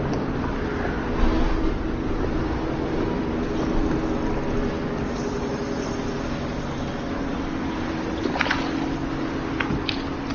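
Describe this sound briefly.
A bass boat's electric trolling motor hums steadily, with wind noise and a few brief knocks.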